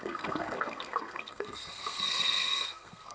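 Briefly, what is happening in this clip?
Scuba diver breathing through a regulator.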